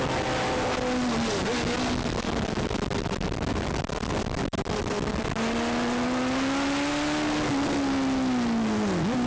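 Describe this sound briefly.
Racing sidecar outfit's engine at speed, heard onboard, its pitch rising and falling repeatedly with throttle and gear changes, over heavy wind and road noise.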